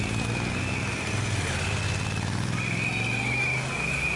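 Race motorcycles and team cars passing slowly, their engines running with the pitch rising and falling as they go by, under a steady high-pitched tone.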